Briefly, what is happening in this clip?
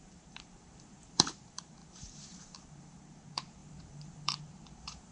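Scattered soft clicks and crackles of a plastic pouch of CV joint grease being squeezed into a CV axle joint's cup.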